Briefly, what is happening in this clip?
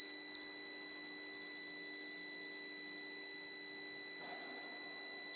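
Medium-frequency induction heating furnace running under load while heating steel bars: a loud, steady high-pitched whine with fainter related tones above and below it and a lower steady hum beneath, with brief rushes of noise now and then.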